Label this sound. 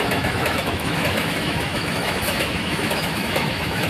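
freight train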